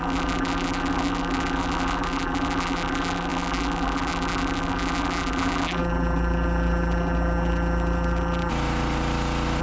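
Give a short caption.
Harbor Freight 2500 PSI pressure washer's 160cc gasoline engine running steadily under the spray.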